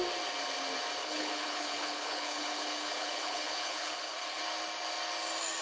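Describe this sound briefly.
Milling machine spindle running steadily with an end mill plunge-cutting into a metal part through a pilot hole, a steady whine over the cutting noise.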